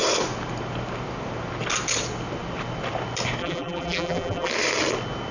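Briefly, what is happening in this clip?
Person slurping thick udon noodles in a creamy sauce.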